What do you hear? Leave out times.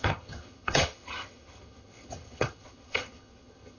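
A laptop being handled: a scattered run of short knocks and clicks as it is turned over, set down on the desk and its lid opened.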